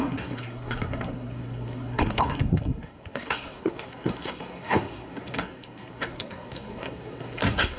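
Scattered light knocks and clicks, with a faint low steady hum for stretches.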